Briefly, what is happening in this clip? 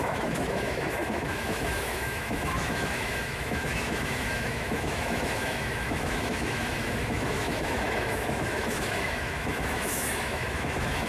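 Indian Pacific passenger train's stainless-steel carriages rolling steadily past, wheels clicking over the rail joints, with a few short high squeals from the wheels.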